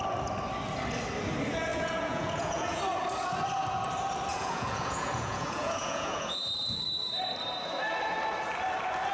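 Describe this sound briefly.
Handball game in a large indoor hall: players and benches shouting across the court over the ball bouncing on the floor.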